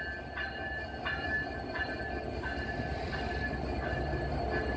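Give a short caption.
Bangladesh Railway diesel locomotive hauling the Banalata Express intercity train, pulling slowly into the station along the platform.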